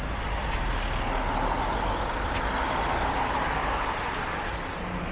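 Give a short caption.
City street traffic: a steady rumble of engines and tyres.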